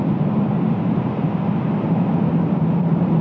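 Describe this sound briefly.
Running noise of an N700A Shinkansen heard inside a passenger car: a steady rumble with a low hum.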